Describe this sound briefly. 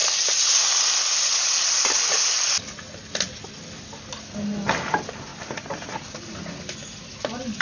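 Pieces of rohu fish sizzling loudly as they fry in a kadai and are turned with a spatula.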